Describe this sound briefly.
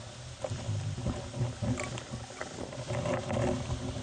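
A squirrel moving about inside a wooden nest box, scratching and rustling dry leaves and bedding, with irregular knocks against the wood.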